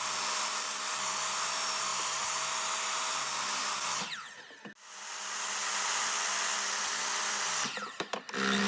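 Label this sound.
power saw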